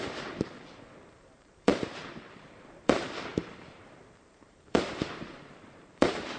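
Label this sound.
fireworks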